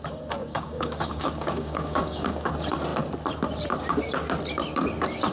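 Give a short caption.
Horse hooves clip-clopping.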